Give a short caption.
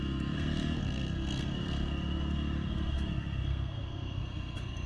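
Dirt bike engine running as it is ridden, its revs rising and falling.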